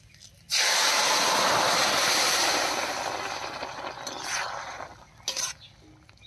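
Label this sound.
frying food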